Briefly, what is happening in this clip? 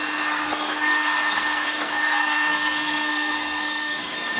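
A small electric blower motor running steadily with a high whine.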